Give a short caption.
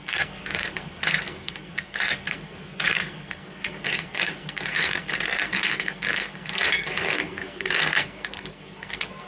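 Plastic 3x3 Rubik's cube being turned by hand: faint, irregular clicking and clacking of its layers, in quick runs with short pauses between them.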